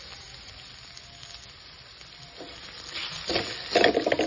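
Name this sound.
stir-frying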